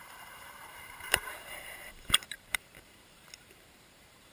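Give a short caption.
Muffled underwater pool ambience picked up by a camera in a waterproof housing: a faint steady hiss with a thin hum.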